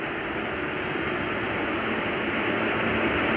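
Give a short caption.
An express train hauled by an electric locomotive approaches and runs past, its wheels and coaches rolling along the rails.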